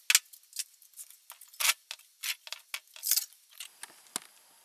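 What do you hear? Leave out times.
Metal hand tools and small-engine parts clicking and clinking during reassembly, with a socket wrench working bolts.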